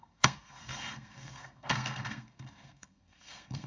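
Sliding-blade paper trimmer cutting card: a sharp click about half a second in as the blade carriage is pressed down, then the blade scraping along the rail through the card, and paper rustling as the cut sheet is lifted off.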